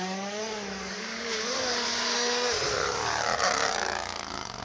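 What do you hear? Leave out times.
Toyota GR Yaris Rally1 car's turbocharged engine revving hard on gravel, the pitch repeatedly climbing and dropping with gear changes and lifts over several passes, with gravel spraying from the tyres.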